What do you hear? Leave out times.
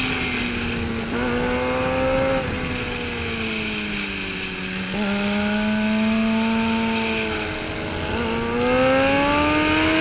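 Sportbike engine under hard riding, its pitch rising and falling through the curves with sudden steps at gear changes several times. Steady wind rush over the rider-mounted camera.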